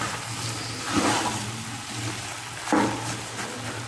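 Spoon stirring carrot halwa in a cooking pan: soft scraping with a faint sizzle, and one sharp knock about three seconds in.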